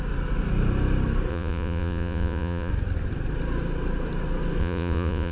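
Motorcycle engine running steadily at low revs.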